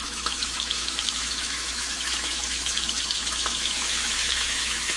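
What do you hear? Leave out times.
Bacon strips sizzling in a hot frying pan.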